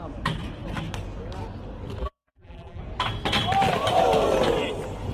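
Crowd chatter with a single click, then after a brief break a BMX bike clattering onto concrete steps as the rider bails, several sharp impacts under loud crowd shouts.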